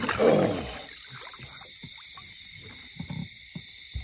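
A person's brief wordless vocal sound in the first second, then quiet handling with a few faint knocks.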